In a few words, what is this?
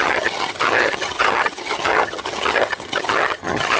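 breathing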